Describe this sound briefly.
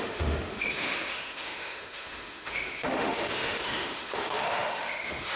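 Boxing gloves slapping and thudding at irregular moments as two boxers spar, with feet stamping and shuffling on the wooden ring floor.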